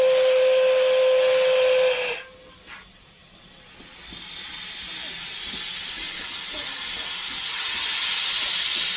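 Steam locomotive whistle sounding one long steady note that cuts off about two seconds in. After a short lull comes a steady hiss of steam venting from the locomotive's cylinder drain cocks, growing louder, with a faint whistle note again near the end.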